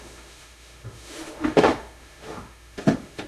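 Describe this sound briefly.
A few knocks and thumps of books being handled and put away.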